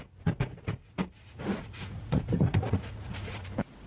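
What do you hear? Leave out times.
Irregular knocks, clunks and taps of MDF wardrobe carcass panels and shelves being handled and shifted by hand, as the carcass is taken apart to refit a divider.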